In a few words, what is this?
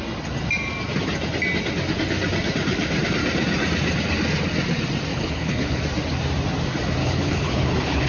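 commuter train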